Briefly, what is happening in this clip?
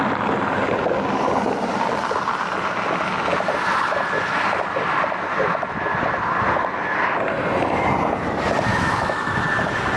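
Heavy interstate highway traffic crossing an overpass: steady tyre and engine noise with a thin whine, and repeated clacks and vibration from the bridge.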